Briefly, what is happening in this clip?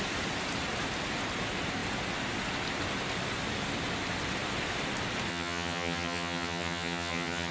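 Steady rain falling, an even, unbroken hiss of many drops with no thunder or other events.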